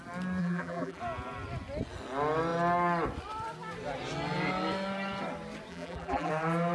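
Cattle mooing: about four long, drawn-out moos in turn, rising and falling in pitch, the loudest about two and a half seconds in and near the end.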